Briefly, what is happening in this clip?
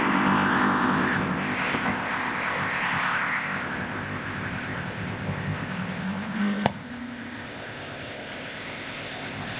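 100 hp 2SI AMW two-stroke engine and propeller of a RagWing Wood Stork light plane running on its takeoff runs.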